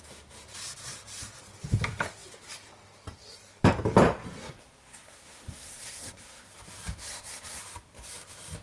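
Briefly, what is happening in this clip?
Paper towel rubbing over a soft-wood frame to wipe off excess linseed oil, broken by several wooden knocks as the frame is handled and turned on the wooden workbench.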